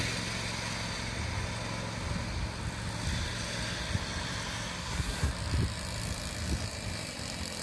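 OS FS-120 single-cylinder four-stroke glow engine of a radio-controlled Bonanza model idling steadily as the plane taxis on grass after landing. A few low thumps come near the middle.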